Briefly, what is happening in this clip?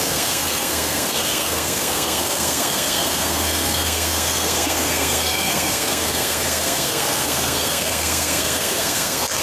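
Woodland ambience.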